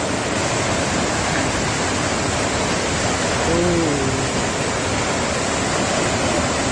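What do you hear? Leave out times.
Waterfall pouring down in a steady, unbroken rush of water.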